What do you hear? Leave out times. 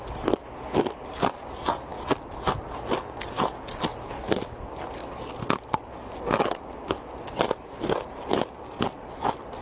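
A person biting and chewing thin ice, close to a clip-on mic: a steady run of crisp, sharp crunches.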